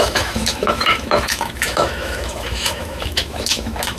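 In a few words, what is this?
cutlery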